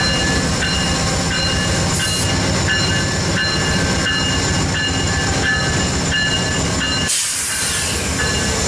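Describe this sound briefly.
GE P42DC diesel-electric locomotive running at the platform.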